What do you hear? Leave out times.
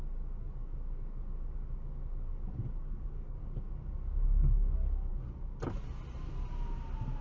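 Ambulance siren in a fast rising-and-falling warble, heard from inside a following car over a steady low road and engine rumble.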